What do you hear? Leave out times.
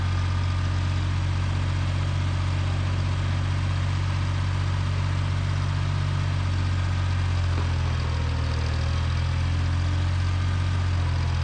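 1974 Ford 3550 industrial tractor's engine running steadily at idle.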